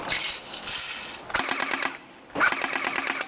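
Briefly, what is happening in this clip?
Airsoft guns firing several rapid full-auto bursts of evenly spaced shots, with short pauses between the bursts.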